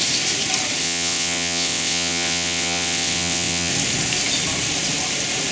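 Heavy rain pouring down steadily in a thunderstorm, heard from indoors through a closed window.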